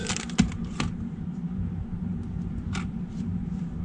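A few faint, sharp clicks and taps over a low steady hum.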